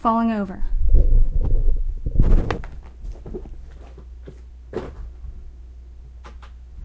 Person falling down onto a couch